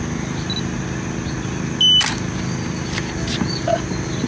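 A camera taking two pictures about two and a half seconds apart, each a short high beep with a shutter click, over faint steady background hum.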